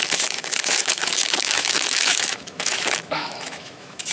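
Clear plastic bag crinkling as hands handle and open it: dense crackling for about two and a half seconds, then only a few faint rustles.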